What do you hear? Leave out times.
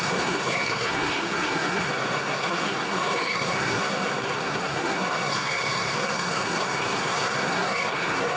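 Honda single-cylinder petrol engine running steadily, belt-driving a Fisher & Paykel Smart Drive washing-machine motor as a generator. A faint high whine over it wavers in pitch and comes and goes.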